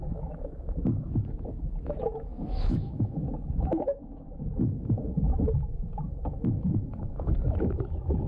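Underwater sound picked up through a camera's waterproof housing: a loud, low water rumble full of irregular knocks, with short squeaky tones about two and a half seconds in and again near the end.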